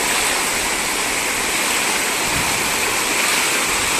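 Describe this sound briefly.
Floodwater from an overflowing lake rushing steadily across a road and through flooded scrub: a continuous hiss of running water.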